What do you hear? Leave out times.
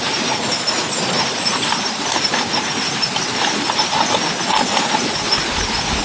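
Outdoor ambience: a steady, high-pitched chirring of insects, with short bird calls several times over it.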